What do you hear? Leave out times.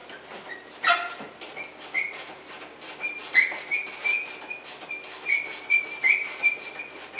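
Hand ratchet working the front strut's top-mount nuts loose, clicking in quick irregular runs with a metallic ring.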